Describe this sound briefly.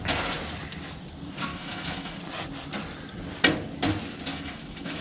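Fire poker knocking and clanking against burning logs and the steel firebox of an offset smoker, scattered through the stretch.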